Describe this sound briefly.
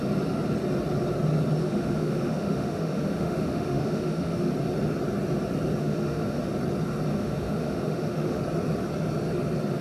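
Cosori glass electric kettle heating water: a steady low rumble as the water nears the boil.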